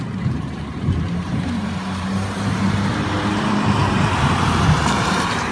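A car driving along a wet road: a low engine hum under a rising tyre hiss on the wet surface, loudest about five seconds in as it passes.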